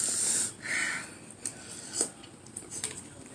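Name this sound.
breathing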